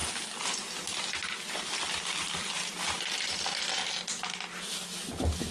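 Small metal crimp terminals for 10 mm² cable clinking and rattling as a handful is rummaged through, a dense run of sharp clicks, busiest in the middle.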